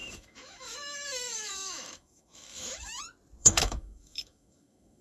Opening and closing door